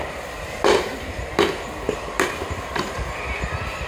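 Sharp, evenly paced knocks, about one every three-quarters of a second, the loudest just under a second in, with a few lighter taps between: rhythmic striking work on a building site.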